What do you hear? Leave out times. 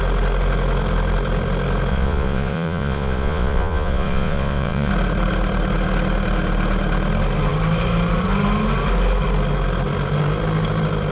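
Suzuki GSX-R750 sport bike's inline-four engine running at low riding speed.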